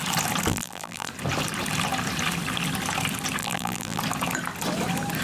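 Bean cooking liquid pouring in a thin stream from a metal bowl into a pot of liquid, trickling and splashing. A single sharp knock a little under a second in.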